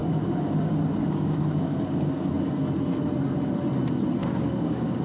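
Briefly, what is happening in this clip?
Cabin noise inside a Boeing 737-800 rolling along the runway after touchdown: a steady low rumble of the CFM56 engines and the wheels, with a faint whine that slowly falls in pitch.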